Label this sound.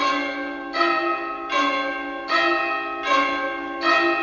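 bells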